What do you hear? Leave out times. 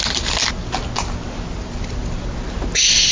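Small plastic toy capsule being worked open in the hands.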